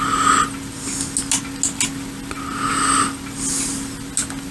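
Front-panel switches and knobs of a Voltcraft 2040 analogue oscilloscope being operated: a few short, sharp clicks, four in quick succession about one and a half seconds in and one more near the end. Soft breaths come between them, over a steady low hum.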